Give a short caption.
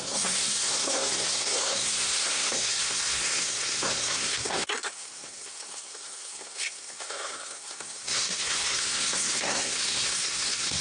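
Diced tomatoes sizzling in butter in a nonstick frying pan, stirred with a spatula that scrapes and taps against the pan.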